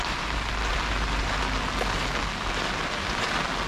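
Pouring rain falling steadily as an even hiss, with a few louder single drops ticking close by, the sharpest about two seconds in, over a low rumble.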